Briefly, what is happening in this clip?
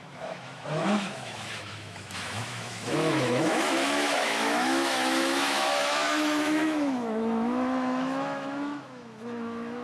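Rally car engine revving hard through the gears on a stage, its pitch climbing and dropping with each shift.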